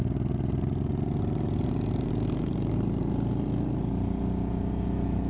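Motorcycle engine running as the bike rides along the road, its pitch shifting a little with the throttle.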